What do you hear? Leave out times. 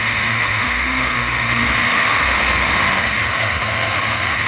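Formula BMW single-seater's 1.2-litre four-cylinder engine, heard onboard at high revs.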